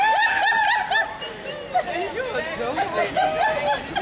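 High-pitched laughter and excited voices from a crowd of onlookers, densest and loudest in the first second or so, then thinning out.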